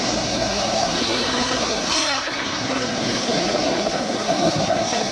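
A Meitetsu electric train approaches through the tunnel into an underground station: a steady rumble with a constant hum-like tone. About two seconds in, the train gives a short horn blast.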